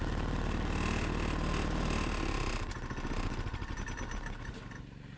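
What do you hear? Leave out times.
Off-road go-kart engine running as the kart is driven.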